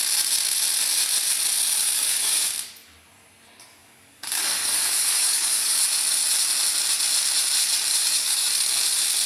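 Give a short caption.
OTC welding robot's MIG arc welding a mild steel workpiece.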